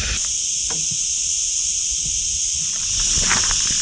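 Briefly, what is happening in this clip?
Steady high-pitched insect chorus.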